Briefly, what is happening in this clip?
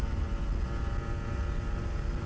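Kawasaki Ninja RR 150 two-stroke single with an Eighty Racing aftermarket exhaust, running under load over a heavy low rumble.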